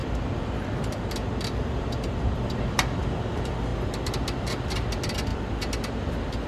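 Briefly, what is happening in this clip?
Steady low machinery hum of a warship's deck, with scattered light metallic clicks and rattles from the helicopter's wheeled handling dolly and tow bar as it is pushed.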